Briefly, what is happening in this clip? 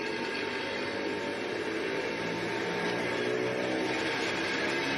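Pair of ED45 electric locomotives pulling away from a stand with empty cement tank wagons: steady running noise that builds in loudness, with a low motor hum slowly rising in pitch as they gather speed.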